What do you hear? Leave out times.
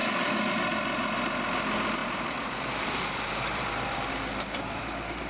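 Diesel tractor engine running at a steady speed, driving a PTO-mounted slurry pump.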